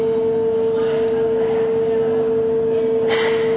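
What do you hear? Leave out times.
Concrete flexural testing machine running with a steady, even-pitched hum while it loads a concrete beam.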